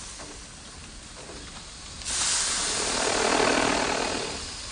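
A rushing noise that swells in about two seconds in, peaks, and dies away again.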